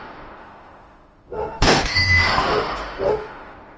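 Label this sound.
gunshot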